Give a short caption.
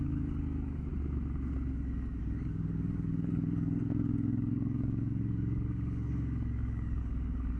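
Adventure motorcycle engine running under way on a dirt road. Its revs rise and drop back several times.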